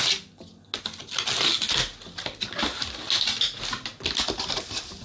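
Cardboard box being opened: a utility knife slitting the seal, then cardboard flaps scraping and knocking as they are pulled open, heard as a run of irregular sharp clicks and rustles.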